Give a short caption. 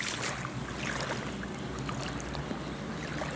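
Outdoor shoreline ambience at low tide: steady wind on the microphone and moving water, with faint scattered splashes.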